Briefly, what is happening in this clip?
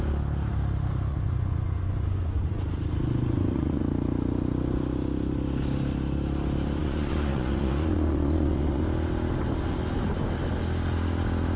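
Motorcycle engine running under way, heard from the rider's seat.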